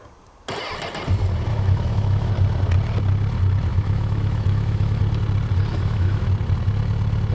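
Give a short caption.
Honda CB1000R's inline-four engine starting.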